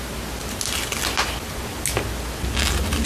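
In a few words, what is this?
handling noise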